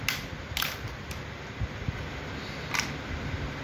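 Hard plastic action figures clacking as they are knocked together and handled: three quick sharp knocks in the first second and a half, then one more about three seconds in.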